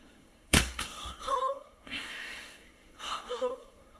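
A woman gasping in shock and sobbing: one sharp gasp about three-quarters of a second in, then fainter breathy, whimpering sobs.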